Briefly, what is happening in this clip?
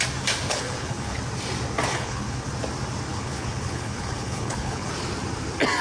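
Steady hum of a shop fan under a scattered run of light clicks and knocks as tools and a plastic case are handled.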